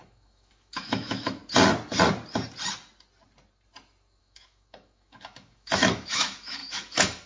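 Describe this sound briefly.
Makita 18V cordless impact driver driving screws to fix a cabinet door hinge to the side of a kitchen wall unit, in two bursts of rapid hammering.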